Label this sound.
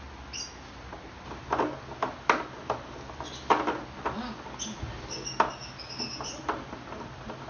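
plastic parts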